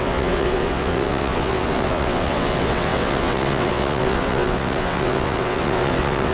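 Slow city street traffic: car engines running, as a steady, dense roar with a constant hum through most of it.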